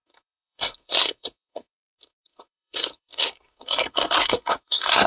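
Silvery foil wrapper of a football trading-card pack crinkling and tearing as it is ripped open by hand. It comes as a string of short, irregular crackles from about half a second in, busiest and loudest near the end.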